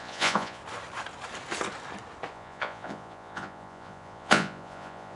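Scattered sharp plastic clicks and clacks from plastic trim-removal tools being handled and pried at the plastic clips that hold a Nissan Frontier's grille. The clicks come at uneven spacing, with one louder click about four and a half seconds in.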